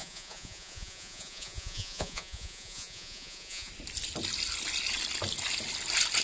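Water pouring into a bucket onto ground rock salt, a steady splashing hiss that grows louder about four seconds in, with a few light knocks.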